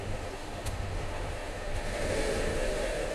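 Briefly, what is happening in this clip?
Husqvarna 701 single-cylinder motorcycle engine running while riding on a gravel track, with heavy wind rumble on the helmet camera's microphone.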